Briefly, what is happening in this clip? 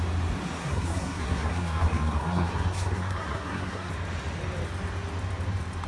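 Street traffic.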